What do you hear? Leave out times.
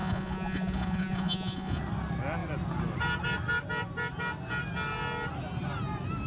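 After a moment of silence, busy street traffic cuts in with engines and crowd voices.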